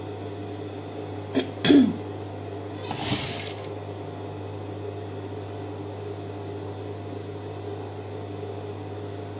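Steady hum of an industrial sewing machine's motor running idle while the fabric is being set under the foot. Two brief sounds about one and a half seconds in, the second falling in pitch, and a short hiss about a second later.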